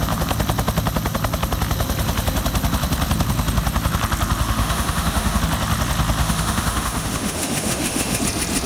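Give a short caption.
Bell UH-1 Huey helicopter's two-blade main rotor beating rapidly with the turbine running, heard loud from the open cabin door in flight.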